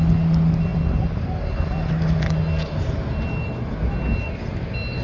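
Scania V8 diesel truck engine idling with a steady low rumble, while a reversing alarm beeps in a high, even rhythm about once a second.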